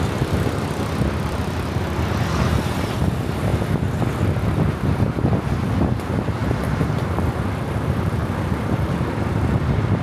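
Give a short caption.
Car driving through city traffic: a steady low rumble of road and engine noise.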